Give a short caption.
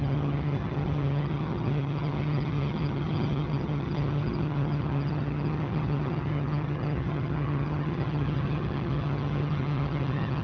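Steady low mechanical hum of distant industrial machinery carried across open water.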